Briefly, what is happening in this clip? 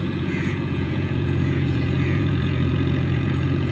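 Fiat 480 tractor's diesel engine running steadily as it pulls a heavily loaded trolley, growing gradually louder as it approaches.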